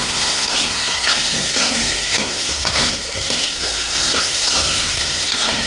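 Metal spatula stirring and scraping taro (colocasia) pieces frying in oil in a hammered metal kadai: a steady sizzle with irregular clinks of the spatula against the pan. Near the end the scraping speeds up into a quick run of ticks.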